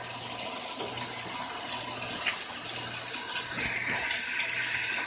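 Kitchen faucet running a steady thin stream of water into a stainless steel sink.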